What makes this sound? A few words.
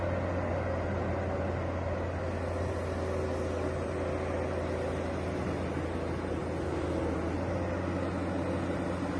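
excavator engine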